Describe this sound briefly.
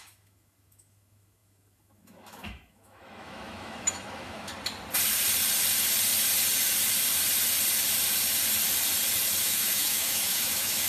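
Steam hissing loudly out of a stovetop pressure cooker's vent as its whistle weight is lifted by hand to let the pressure out. The hiss stops and starts again.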